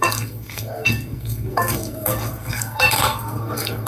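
Metal spoon stirring small fish in a thick spice marinade in a glass bowl, with a few scattered clinks of spoon against glass, the loudest about three seconds in.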